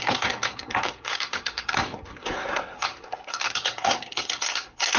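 Clear plastic blister tray crackling and clicking in quick, irregular snaps as fingers press and flex it to pop small spare action-figure hands out of their moulded pockets.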